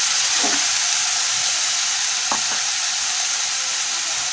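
Spice masala of chopped onion, green chillies and ground pastes sizzling steadily in hot oil in a karahi as it is fried down (koshano), the first stage of a Bengali curry. A wooden spatula stirs and scrapes the pan briefly a couple of times.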